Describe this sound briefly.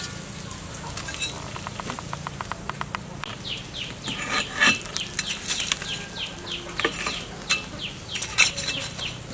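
Fish frying in hot oil, sizzling.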